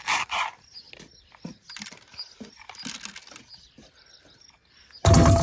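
Stainless steel pepper corer twisting into a pepper, several quick crunching scrapes in the first second, then small clicks. About five seconds in, louder crunching starts again with a thin steady tone under it.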